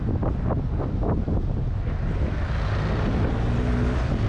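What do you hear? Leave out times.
Wind buffeting the body-worn GoPro Hero8's microphone, a heavy low rumble throughout, with passing road traffic swelling in and out several times.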